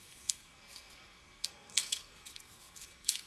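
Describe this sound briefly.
Close-up handling of small hard objects, most likely clarinet reeds and their packaging being brought out: scattered light clicks and taps with brief crinkly rustles.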